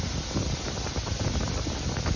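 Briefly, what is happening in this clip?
Steam-hauled train running, heard from an open carriage window: a steady rumble of the train with wind buffeting the microphone.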